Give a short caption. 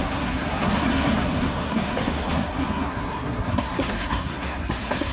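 Express passenger train passing at speed behind an electric locomotive: the steady rushing rumble of the coaches with a rapid clickety-clack of wheels over the rail joints.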